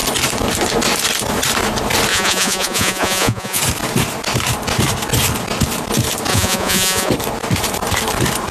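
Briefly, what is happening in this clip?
Household items being handled and set down.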